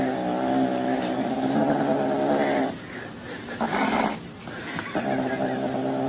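Domestic tabby cat giving a long, low, continuous growl with food in its mouth, typical of a cat guarding its food. The growl breaks off about two and a half seconds in, there is a short breathy sound, and it starts again near the end.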